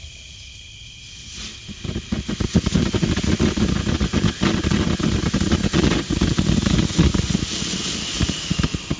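Cutting Edge "Aloha Time" 200-gram firework fountain: after a short lull it starts spraying again about one and a half seconds in, hissing with dense rapid crackling, and dies down just before the end.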